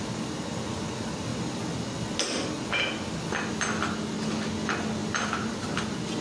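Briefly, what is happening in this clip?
Hammer and mallet striking metal on an anvil in scattered, irregular taps.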